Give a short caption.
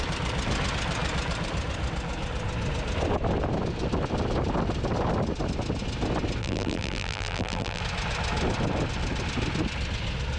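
John Deere Model L's 1.1-litre two-cylinder engine running steadily while the tractor pulls a plough, heard close up from the tractor itself, with fast, even firing pulses.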